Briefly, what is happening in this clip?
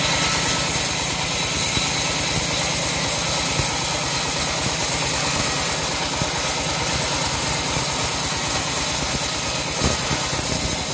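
Homemade vertical bandsaw mill running steadily while a log is fed through its blade.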